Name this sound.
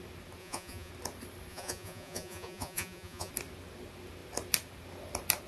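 paper pages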